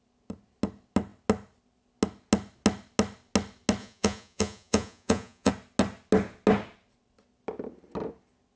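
A small hammer tapping a one-inch nail through the wooden bottom bar of a Langstroth hive frame into its end bar: about eighteen light strikes at roughly three a second, growing louder as the nail is driven home, the last two the hardest. A couple of faint knocks follow near the end.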